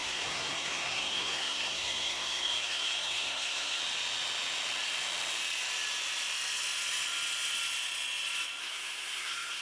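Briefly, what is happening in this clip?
Handheld electric circular saw running and cutting through wooden boards, its high whine dipping in pitch as the blade bites into the wood.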